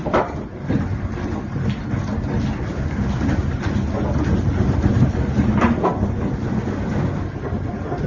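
Spindleless double-roller log debarker running, logs churning against its rollers as the bark is stripped, a steady rumbling clatter. Several sharp knocks stand out, one with a log being loaded onto the machine.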